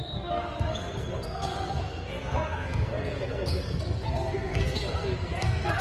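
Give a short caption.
Basketballs bouncing on a hardwood gym floor amid many voices talking, in a large echoing sports hall.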